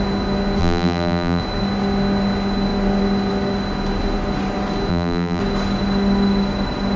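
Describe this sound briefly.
PUDA valve-bag vacuum packing machine for zinc oxide running with a steady mechanical hum and a thin high whine.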